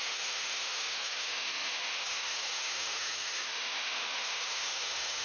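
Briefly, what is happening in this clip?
Angle grinder grinding galvanized steel conduit.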